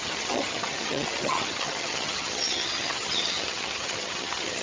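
Light drizzle starting to fall, a soft steady hiss, with a couple of brief rustles in the first second and a half and a few faint high chirps about three seconds in.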